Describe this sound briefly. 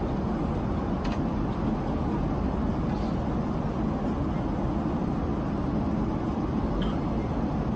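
Steady cabin noise of a Boeing 787-9 Dreamliner in flight: an even, low rushing sound, with a few faint ticks.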